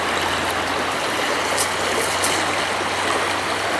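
Steady rushing background noise under a faint low hum, with a few faint high ticks about two seconds in.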